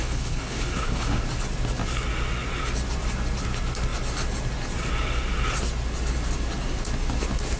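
A pen writing on paper: faint scratching in a few short spells with pauses between.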